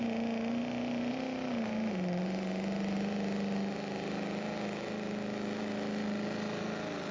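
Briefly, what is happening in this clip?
Chevrolet Silverado pickup's turbocharged diesel engine running hard under full load while pulling a sled.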